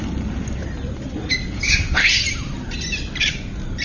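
A monkey squealing: a run of short, high-pitched calls that starts about one and a half seconds in, loudest about two seconds in.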